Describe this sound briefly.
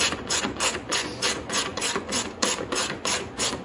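Hand ratchet wrench clicking as a lower fairing bolt on a 125cc motorcycle is driven in.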